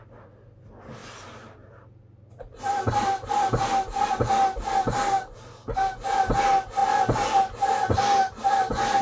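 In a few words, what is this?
inflatable vinyl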